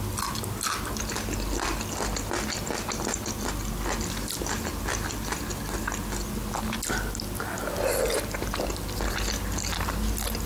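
A person chewing and biting crunchy food close up: a steady run of sharp crunches and wet mouth clicks.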